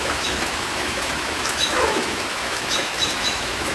Sound effects > Animals
Sound of bird chirping on a rainy day. Recorded while working.
Environment, Weather, Outdoors, Amb